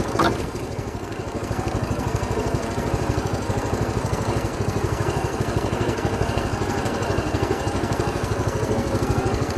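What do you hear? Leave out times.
Small gasoline engine of a Timbery M100 portable bandsaw mill running steadily at idle.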